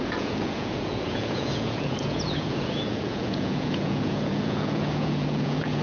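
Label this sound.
rope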